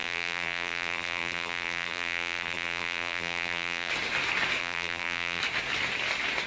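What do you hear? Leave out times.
Audience applauding.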